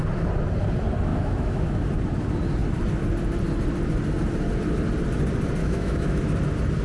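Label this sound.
traffic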